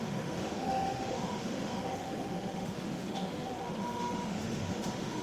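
Steady indoor room noise: an even hiss with a faint steady hum underneath, no distinct event standing out.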